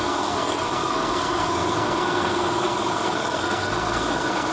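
Electric piston air compressor running steadily, a continuous mechanical hum.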